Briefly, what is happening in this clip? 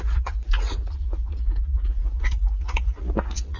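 A person chewing braised pork belly with the mouth close to the microphone: a dense run of short, wet smacking clicks and crunches. A steady low hum runs underneath.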